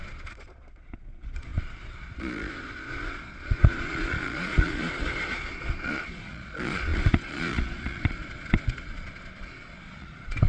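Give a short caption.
2015 Honda CRF250 single-cylinder four-stroke motocross engine, recorded close on the bike while it is ridden round a dirt track. The engine revs up and falls back again and again, with sharp knocks and clatter between the revs.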